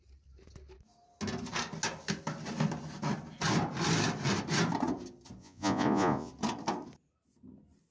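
Thin tin sheet scraping and rubbing in two rough bouts, the second shorter, as a rolled tin pipe is forced and twisted into a round hole cut in an oil tin.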